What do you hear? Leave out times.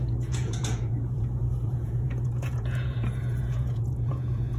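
Rubber spatula scraping a thick, chunky sun-dried tomato and roasted garlic spread out of a clear plastic Robot Coupe food processor bowl into a stainless steel bowl.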